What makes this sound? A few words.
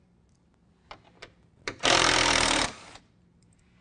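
power driver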